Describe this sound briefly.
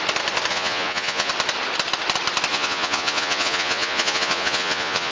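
Fireworks on a festival cart going off.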